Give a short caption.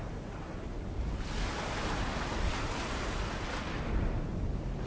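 Ocean waves and wind.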